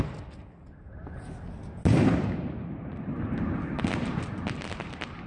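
Aerial firework fired: a sharp pop at the start, then a loud shell burst about two seconds in whose boom rumbles away, followed by a run of crackles as the stars burn out.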